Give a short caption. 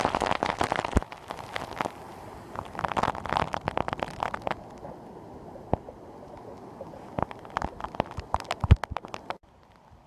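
Waterfall water crashing onto rocks, with spray pattering close by as a dense crackly splashing.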